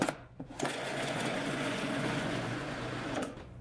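A few clicks as the lid of a countertop food processor is fitted, then its motor runs steadily for about two and a half seconds, chopping diced onion and green pepper down to a purée, and stops shortly before the end.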